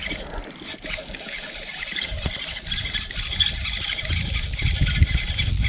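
Spinning reel being cranked steadily to retrieve a lure, its gears giving a fine, fast whirring tick. A low rumble grows louder in the second half.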